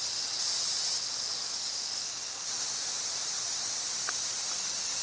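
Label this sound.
bow shot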